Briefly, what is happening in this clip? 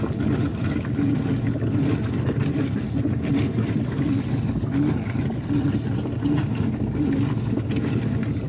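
Brastemp Vantage 8.5 kg high-efficiency top-load washer running its wash action on a load of jeans: a steady low motor hum with wet clothes and water churning in the basket.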